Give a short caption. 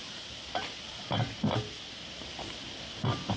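Ladle knocking against a steel pot and a plastic funnel as blackberry compote is ladled into glass jars: sharp knocks, mostly in close pairs, over a faint steady hiss.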